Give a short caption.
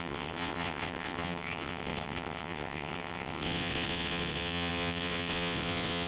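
Construction-site machinery running: a steady engine hum under rapid, continuous clattering.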